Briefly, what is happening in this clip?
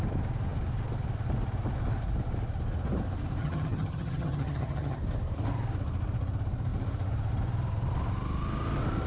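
Motorcycle engine running while climbing a mountain road, over a heavy low rumble.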